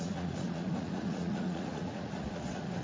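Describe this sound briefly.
A steady low hum over background hiss, with no speech.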